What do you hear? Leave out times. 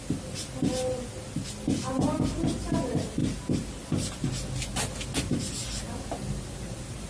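Marker pen writing on a whiteboard.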